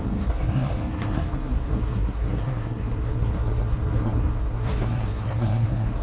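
Low, steady drone of a ship's engine running, swelling and easing slowly, over a faint hiss.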